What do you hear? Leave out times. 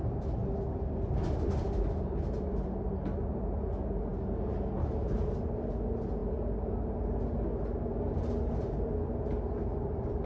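Inside the lower deck of a Scania K280UD double-decker bus cruising at speed.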